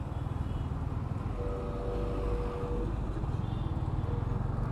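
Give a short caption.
Yamaha MT-15's single-cylinder engine running at low speed in heavy traffic, a steady low rumble. Vehicle horns toot around it.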